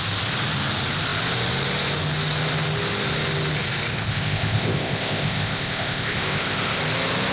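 Several full-size demolition derby cars running loudly, their engines revving up and down in overlapping pitches as the cars push and spin their wheels on the wet track.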